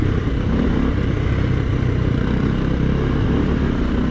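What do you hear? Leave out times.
KTM enduro dirt bike engine running under load on a rocky trail, its revs rising and falling with the throttle.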